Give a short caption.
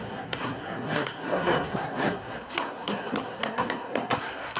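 Hand saws cutting plywood and timber formwork boards in quick back-and-forth strokes.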